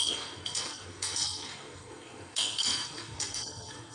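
A metal spoon scraping and clinking against a glass plate while eating: several short, sharp strokes, about two a second.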